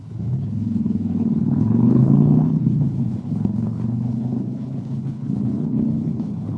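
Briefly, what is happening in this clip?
Car engines of passing road traffic.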